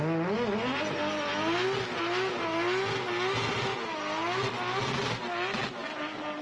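Car engine revving hard, the note swooping up and down as the rear tyres spin and squeal in a smoky drift, then holding steady near the end.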